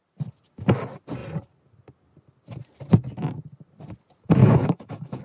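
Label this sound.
hand embroidery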